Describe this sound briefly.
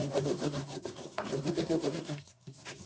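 Small paint roller rolling primer onto the panel of a wooden cabinet.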